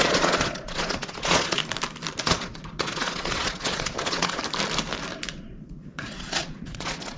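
Plastic packaging crinkling and rustling as it is handled and opened. The rustle is busy for about five and a half seconds, then comes in a few short bursts.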